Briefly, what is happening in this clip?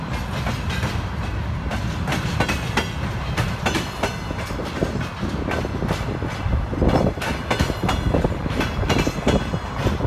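Wagons of a freight train, empty flatcars, rolling past close by: their wheels clatter over the rail joints in a dense, steady clickety-clack over a constant rumble.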